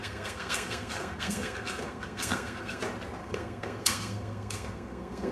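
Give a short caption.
A dog panting in quick, repeated breaths.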